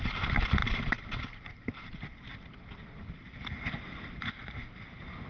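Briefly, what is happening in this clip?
Wind rushing over the microphone of a camera moving fast downhill on snow, with the hiss and scrape of sliding on the snow.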